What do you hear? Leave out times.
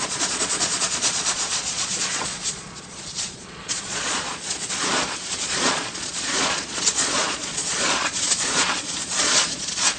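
Powdered gym chalk rubbed and crumbled by hand in a bowl, giving bursts of dry hissing.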